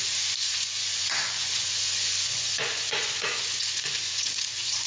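Chopped garlic sizzling in hot oil in a non-stick frying pan, stirred with a spatula that scrapes and taps against the pan now and then.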